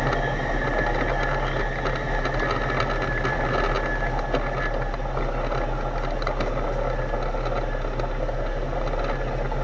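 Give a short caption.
Foxbat A22LS light aircraft's engine and propeller running, a steady drone with rushing airflow heard inside the cockpit.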